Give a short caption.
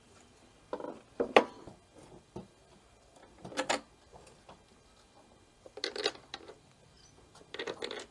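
Clicks, taps and rubbing as the recoil starter assembly of a Victa Power Torque two-stroke mower is fitted back onto the engine by hand, with its new starter O-ring in place.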